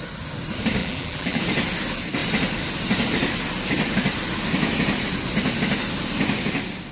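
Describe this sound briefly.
A JR 205 series electric commuter train approaches and runs past close by, its wheels rumbling on the rails with steady whining tones over the noise.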